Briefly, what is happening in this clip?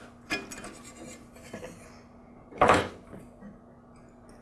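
Light metallic clicks, taps and scraping as hands and needle-nose pliers unhook the linkage rods from a lawn mower carburetor.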